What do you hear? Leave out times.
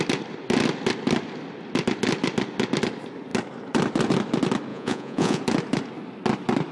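Fireworks finale.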